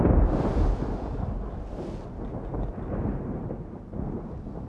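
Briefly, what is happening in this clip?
A long roll of thunder over rain, a storm effect.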